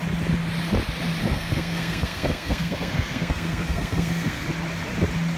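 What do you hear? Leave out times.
Motorboat under way: the motor hums steadily, with wind buffeting the microphone and irregular thumps of water against the hull.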